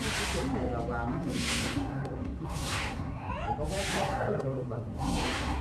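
Short puffs of breath blown into a freshly lit fire of dry split stalks, a hiss about every second and a bit, five in all, with a voice talking underneath.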